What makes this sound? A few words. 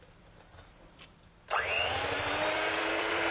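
hand mixer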